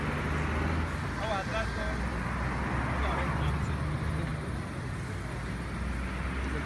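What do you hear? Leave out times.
Steady road traffic noise from vehicles on a busy highway, a continuous low rumble with no single event standing out.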